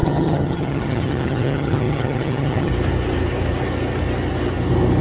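110-volt, half-horsepower electric motor running steadily under heavy load as it spins a rewound three-phase alternator, a constant low hum.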